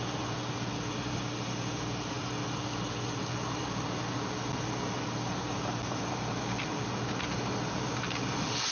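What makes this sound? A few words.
pressure cooker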